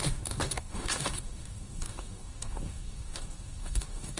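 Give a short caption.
Scattered light clicks and rustles from a fishing handline being worked by hand in a wooden boat.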